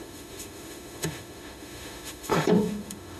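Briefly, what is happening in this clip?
A strap wrench being worked around a truck engine's spin-on fuel filter to loosen it: light clicks and rubbing of the strap and handle.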